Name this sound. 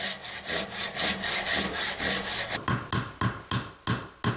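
hand saw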